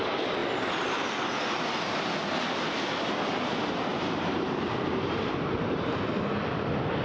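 Steady, loud jet engine noise from a six-ship formation of F-16 Fighting Falcon fighter jets flying past.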